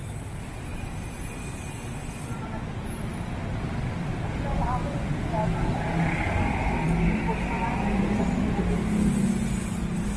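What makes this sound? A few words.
road traffic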